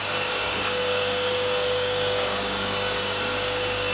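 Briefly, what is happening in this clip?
Hydraulic press running with a steady pump whine.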